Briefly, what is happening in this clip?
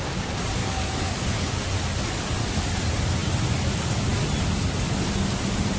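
Heavy rain falling steadily: an even, dense hiss of rain on pavement and roofs, with runoff pouring from roof edges.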